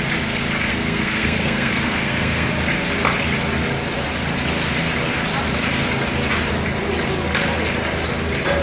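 Breaded chicken cordon bleu rolls deep-frying in hot oil in a wok: a steady sizzle and bubbling, with a steady low hum underneath and a few light clicks.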